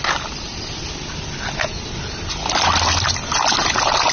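A couple of light clicks, then, about two-thirds of the way in, water splashing and sloshing in a plastic basin as a hand swishes and scrubs a small plastic toy car in it.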